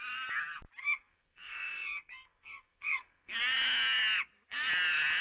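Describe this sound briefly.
A primate screaming over and over.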